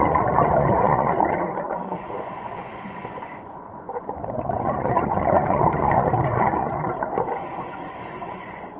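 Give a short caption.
Scuba diver breathing through a regulator: a short hiss on each inhale.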